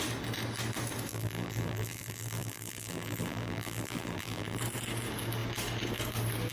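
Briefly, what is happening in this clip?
Stick-welding arc crackling and sputtering steadily as an electrode burns along a bead, over a steady low hum.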